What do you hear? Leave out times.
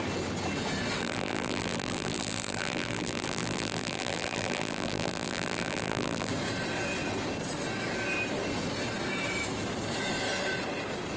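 Double-stack intermodal container well cars rolling steadily past, a continuous noise of steel wheels on rail, with short faint high-pitched wheel squeals now and then.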